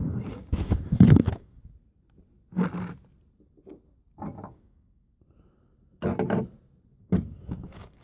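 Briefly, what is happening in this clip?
Irregular knocks, thunks and scrapes of hard objects being handled and moved about, with some clattering.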